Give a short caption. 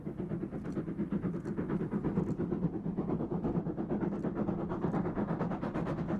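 A Caledonian Railway steam locomotive passes with its train of coaches, the wheels clattering over the rail joints.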